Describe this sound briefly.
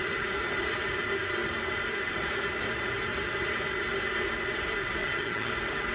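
PIKO G-scale Mogul model steam locomotive standing still and giving off a steady hiss and hum.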